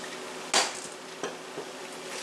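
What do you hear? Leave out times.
A spoon knocking against a glass jar and a glass bowl while sweet pickle cubes are spooned into chicken salad: a few sharp clinks.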